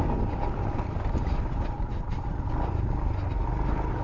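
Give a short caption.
Royal Enfield Himalayan's single-cylinder engine running steadily as the motorcycle rides over a rocky riverbed, heard through heavy wind noise on the microphone.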